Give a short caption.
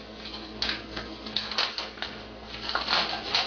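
Moose browsing on a willow shrub.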